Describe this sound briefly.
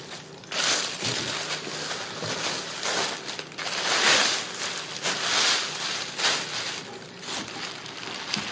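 Crumpled brown paper crinkling and rustling in irregular bursts as a kitten plays in it and a hand stirs it.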